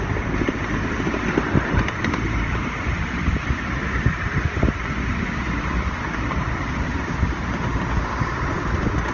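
Miniature ride-on train running along its track: a steady rolling rumble of wheels on rails, with scattered clicks.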